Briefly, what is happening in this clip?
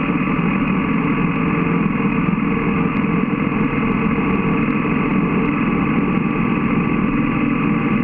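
BMW GS motorcycle's boxer-twin engine running steadily at cruising speed, mixed with wind and road noise.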